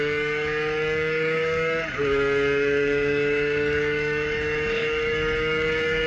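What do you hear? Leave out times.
Onboard sound of a Kohler-powered Prototype 1 race car's engine under hard acceleration. The revs climb and break with quick upshifts.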